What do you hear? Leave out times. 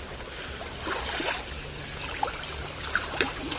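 Shallow river water sloshing and trickling as people wade and pull a net through brush, with a few light knocks and snaps scattered through it.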